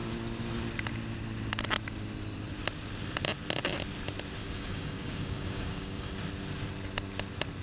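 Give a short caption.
Suzuki GSX-R1000 inline-four engine running as the motorcycle rides along, its note slowly falling.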